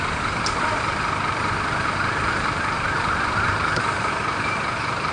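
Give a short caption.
Fire engines running steadily, a continuous engine rumble and hiss.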